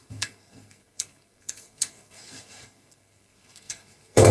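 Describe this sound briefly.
Hands handling cable and small parts under a cabinet.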